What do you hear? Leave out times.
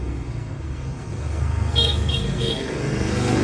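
A motor vehicle running and passing by.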